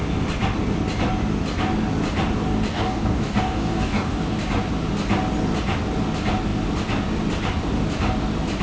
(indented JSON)
{
  "title": "Maribor, Obrezna ulica - metal workshop, punch",
  "date": "2012-05-30 11:58:00",
  "description": "a punch or something similar at work",
  "latitude": "46.56",
  "longitude": "15.62",
  "altitude": "279",
  "timezone": "Europe/Ljubljana"
}